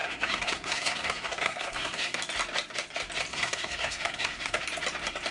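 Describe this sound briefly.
Wire whisk beating eggs and pineapple juice in a bowl: rapid, continuous clicking and scraping of the wires against the bowl.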